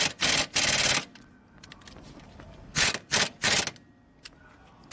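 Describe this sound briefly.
Half-inch impact wrench hammering in several rattling bursts, one long one early and shorter ones later, on a seized rear lower control arm bolt of a 1997 Honda Civic that will not come free.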